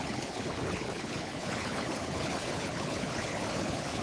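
A river in flood rushing across a road: a steady, even wash of fast-moving floodwater.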